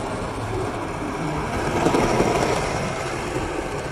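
Model steam locomotive running along the layout track: the small electric motor's whirr and the wheels rumbling on the rails, growing louder to about two seconds in as it passes and then fading.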